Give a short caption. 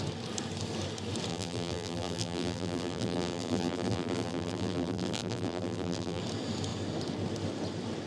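A road bicycle riding along, heard from its handlebars.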